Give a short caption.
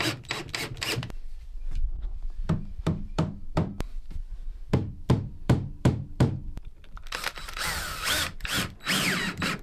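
Cordless drill driving screws into dinette trim in short runs.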